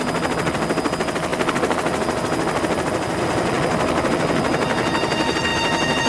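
Helicopter rotor chopping steadily in a rapid, even pulse.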